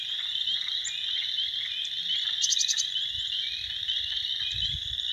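A steady, high-pitched chorus of small frogs, many quick rising trills overlapping; a brief run of clicks about two and a half seconds in.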